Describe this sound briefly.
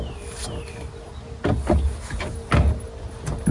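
A dog getting up and moving about inside a van.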